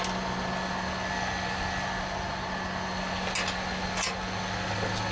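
A steady low mechanical hum, with a few sharp clicks of metal hand tools being handled, the loudest about three and a half seconds in.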